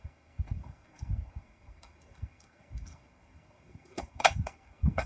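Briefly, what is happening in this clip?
Irregular short dull knocks.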